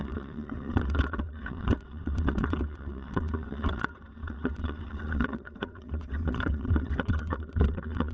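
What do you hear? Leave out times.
Mountain bike ridden along a bumpy dirt forest trail: constant wind rumble on the microphone with tyre noise, and frequent clattering knocks as the bike rattles over roots and bumps.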